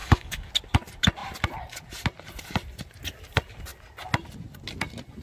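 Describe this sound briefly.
Basketball dribbled on a concrete sidewalk.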